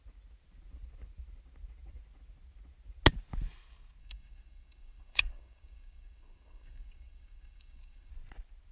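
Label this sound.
rifle shot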